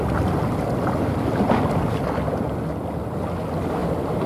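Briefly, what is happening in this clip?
Passing container ship heard from shore: a low, steady engine hum under wind buffeting the microphone and the wash of water.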